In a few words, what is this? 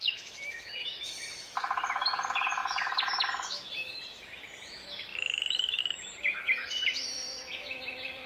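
birds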